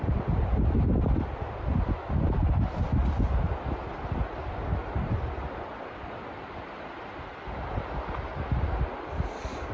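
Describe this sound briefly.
Wind on the microphone and the rustle of clothing and grass.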